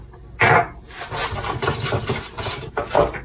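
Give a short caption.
A ceramic cup pressed and twisted into a slice of bread on a ceramic plate to cut out a round hole: soft rubbing and scraping.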